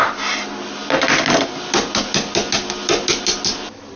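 Kitchen knife chopping cherry tomatoes on a wooden cutting board, the blade knocking on the wood. One knock, then from about a second in a quick run of knocks, about five a second, that stops near the end.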